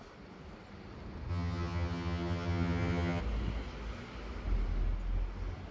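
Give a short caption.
Road traffic and the running of a moving open-top bus.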